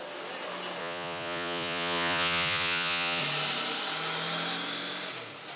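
A motor scooter passing along the road. Its engine grows louder to a peak about two and a half seconds in, drops in pitch as it goes by, then fades away.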